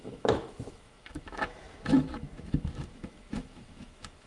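Several light knocks and rubs of a melamine-covered particleboard panel being set upright on the bottom board and shifted into place, the loudest knock about two seconds in.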